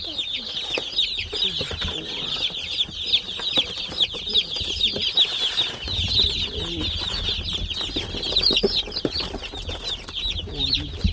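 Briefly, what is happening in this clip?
A brooder full of baby chicks, mostly Cornish Cross meat chicks, peeping continuously: a dense chorus of many quick, high cheeps overlapping without pause.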